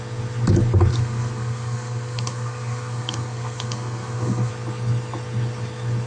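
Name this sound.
keyboard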